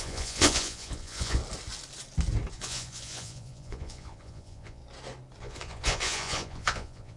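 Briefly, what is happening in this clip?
Cardboard trading card boxes handled and set down on a table: a string of knocks and thumps.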